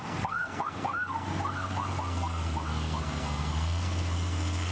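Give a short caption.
Mitsubishi Fuso 220 PS truck's diesel engine running hard under load on a steep climb.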